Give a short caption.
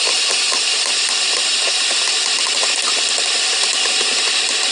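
A kitchen knife cutting apple on a plastic cutting board: scattered sharp clicks and taps of the blade and pieces against the board over a steady hiss.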